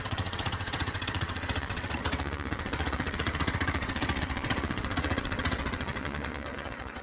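Yard Machines 15 hp riding lawn mower engine running at a steady speed with a fast, even pulse, dying away near the end.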